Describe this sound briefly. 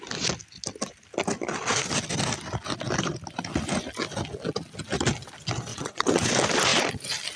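Leaves and stems of dense berry bushes rustling and brushing against the phone as it is pushed through the foliage, with crackling handling noise.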